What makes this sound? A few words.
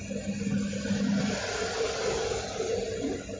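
car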